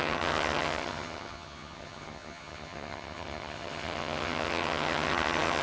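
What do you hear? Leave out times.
Small waves breaking and washing up a sandy beach.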